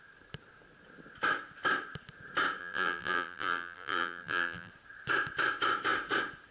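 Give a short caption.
Paintball markers firing.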